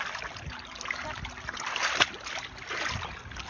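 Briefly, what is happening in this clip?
Small waves washing and lapping against coral-limestone rocks in shallow water.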